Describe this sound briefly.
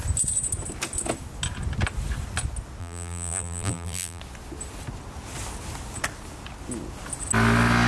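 Clicks and rattles of hands working at a scooter's wiring.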